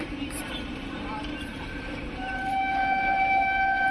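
Horn of an approaching Indian Railways express locomotive, one long steady note that comes in about halfway through and is held to the end, growing louder as the train nears.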